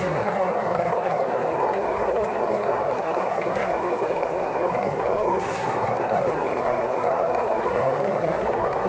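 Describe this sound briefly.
Passenger train running steadily, heard from on board as an even rolling noise of wheels on rail, with a few faint clicks from rail joints.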